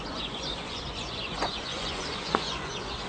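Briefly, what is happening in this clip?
Small birds chirping and chattering continuously in the background.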